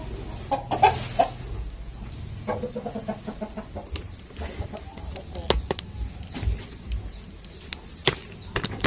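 Chickens clucking in short pitched calls, with a scatter of sharp clicks and knocks through the second half.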